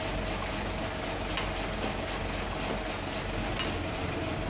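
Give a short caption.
Guy Arab LUF single-decker's underfloor diesel engine running steadily, heard from inside the driver's cab, with a steady whine above the low engine note and a few light clicks.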